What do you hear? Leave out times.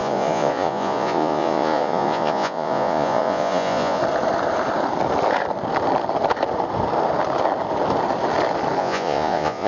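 Skateboard wheels rolling over asphalt and concrete, a steady rough rumble, broken by sharp clacks of the board hitting the ground.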